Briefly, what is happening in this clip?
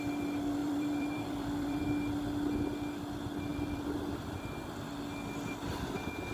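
Hidromek 102B backhoe loader's diesel engine working under load.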